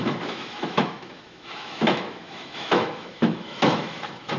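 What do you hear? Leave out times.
Clear plastic multi-drawer organizer being handled: its small drawers click and slide, and the box knocks against a wooden cabinet shelf as it is set in place.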